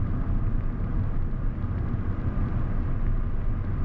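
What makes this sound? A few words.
car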